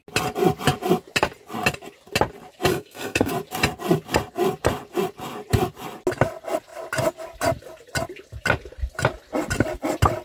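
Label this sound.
machete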